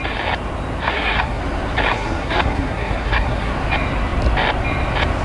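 Approaching diesel freight train, its low rumble growing steadily louder. A crossing bell rings over it in short, repeated dings, about one or two a second.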